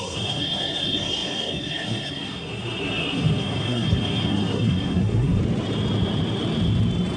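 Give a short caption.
Ural 750 motorcycle's boxer-twin engine running on the move among a large group of motorcycles, with vehicle horns sounding.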